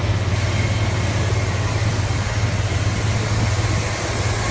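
River boat's engine running steadily: a constant low drone with an even hiss above it.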